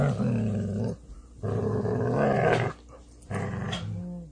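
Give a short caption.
Two dogs growling in play as they tug on a rope toy together.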